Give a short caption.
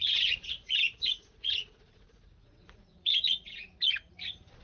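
A flock of budgerigars chirping: clusters of short, rapid, high chirps with brief pauses between them.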